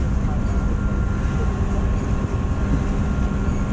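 A steady low rumble with a faint constant hum over it, running evenly without clear breaks.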